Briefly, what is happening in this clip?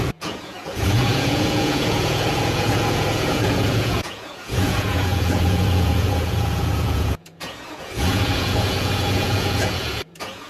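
LS-swapped 1969 Camaro's 5.3 L V8 starting and running in five short takes, each start made with the shifter in a different gear. The engine starts in every gear, not only in park and neutral: the neutral safety switch is not stopping it, which the owner puts down to wiring still to be done.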